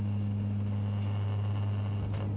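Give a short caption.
Bombardier Dash 8-Q400's Pratt & Whitney PW150A turboprop and six-blade propeller at take-off power, heard from the cabin beside the propeller as a loud, steady low drone through the take-off roll and climb-out.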